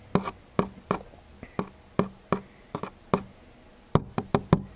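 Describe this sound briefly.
Metal screwdriver tip tapping and scraping against the surface while stirring a drop of stop-leak sealant: runs of quick sharp clicks in several bursts, with short pauses between.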